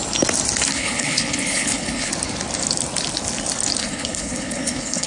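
Salmon fillet frying in oil in a camping frying pan, a faint steady sizzle. One sharp click about half a second in.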